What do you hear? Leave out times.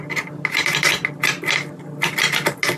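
A seasoning shaker bottle shaken in short bursts over a stainless steel bowl.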